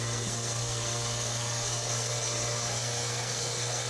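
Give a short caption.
Electric winch on the front of an off-road SUV running under power, a steady, even motor hum with a whirring hiss over it that does not change in pitch.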